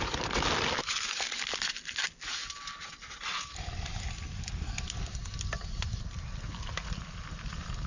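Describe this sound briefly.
Hot-chocolate mix packet crinkling and tearing as it is opened and poured into an enamel mug, over the scattered sharp crackle of a campfire.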